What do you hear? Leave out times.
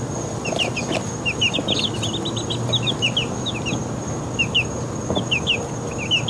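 A brood of two-week-old chicks peeping in a dense, overlapping chorus of short high chirps as they settle down to sleep.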